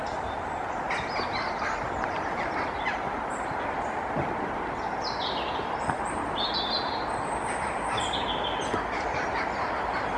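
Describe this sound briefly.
Small songbirds chirping and twittering in short repeated phrases over a steady rush of river water.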